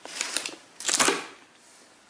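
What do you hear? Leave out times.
Screw lid of a plastic whey protein tub being twisted off by hand. Scattered small clicks.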